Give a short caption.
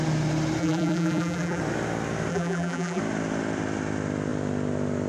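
Van engine running steadily as it climbs a steep road and drives past close by.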